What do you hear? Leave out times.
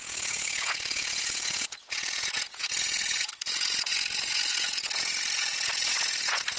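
Knife shaving the edges of a wooden paddle blade: faint, scattered scrapes and clicks.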